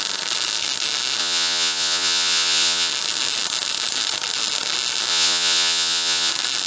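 MIG welding arc with steady hiss and crackle: a PTK Rilon MIG 200 GDM semi-automatic welder laying a bead with 0.8 mm wire on 3 mm metal under CO2 shielding gas, the torch at a backhand angle.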